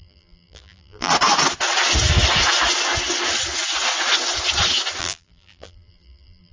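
A loud pressurized spray hissing for about four seconds, with a brief break just after it starts, then cutting off sharply, as the chainsaw's carburetor compartment is cleaned out. Insects trill steadily in the background.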